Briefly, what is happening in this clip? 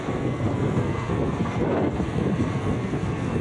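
Passenger train running at speed, heard from an open coach doorway: a steady rumble of wheels on the rails with rushing air.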